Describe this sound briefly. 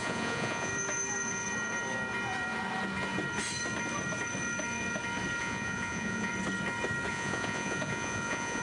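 Freight train cars rolling past, wheels clacking over the rail joints, with a steady high-pitched ringing over the rumble.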